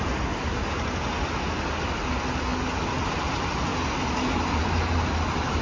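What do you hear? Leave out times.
Road traffic: engines and tyre noise of passing cars and trucks, a steady low rumble.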